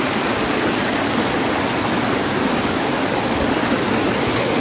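Hot-spring water rushing over rocks in a steady, even rush.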